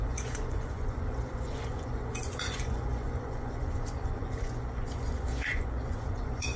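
A metal fork tossing shredded cabbage salad in a ceramic bowl, with a few light clicks of the fork against the bowl; the sharpest comes about five and a half seconds in.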